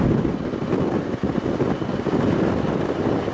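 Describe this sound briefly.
Road and wind noise of a pickup truck carrying a camper while it drives, with wind buffeting the microphone.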